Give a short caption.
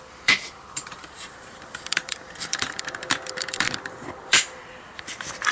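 Handling noise of small clicks and clinks, with two louder sharp snaps.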